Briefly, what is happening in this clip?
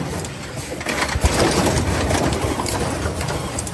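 Automatic plug crimping production line running.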